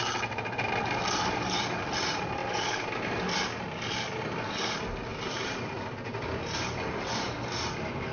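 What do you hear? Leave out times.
Lionel O-gauge model trains running on three-rail tinplate track, a steady rumble of motors and wheels.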